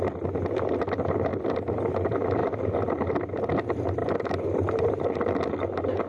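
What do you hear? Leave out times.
Motorcycle engine running steadily at low speed as the bike rolls slowly along.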